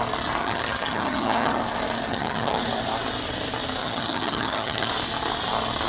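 HexBug Mouse robotic cat toy's small electric motor running with a steady whir.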